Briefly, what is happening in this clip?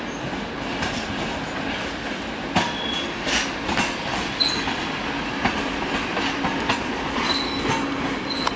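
ÖBB CityShuttle double-deck passenger train rolling through the station tracks, its wheels clicking sharply over rail joints and points and giving short high-pitched squeals.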